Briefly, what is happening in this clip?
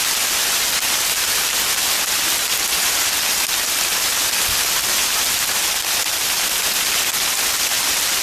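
Steady rain falling on a lake's surface.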